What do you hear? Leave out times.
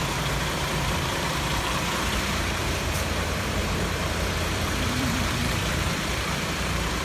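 Turbo diesel engine in a Toyota Land Cruiser hardtop idling steadily with a low rumble.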